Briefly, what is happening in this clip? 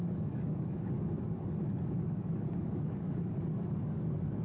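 Steady in-flight cabin noise of a Boeing 787-9 heard at a window seat: an even, low drone of the engines and the air rushing past the fuselage, unchanging throughout.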